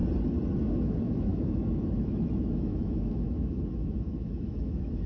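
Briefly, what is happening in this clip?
Steady low rumble of a passenger plane heard from inside the cabin, engines and airflow.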